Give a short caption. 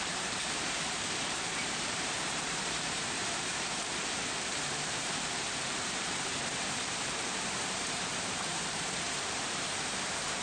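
Heavy rain mixed with hailstones pelting the ground, a dense, steady hiss.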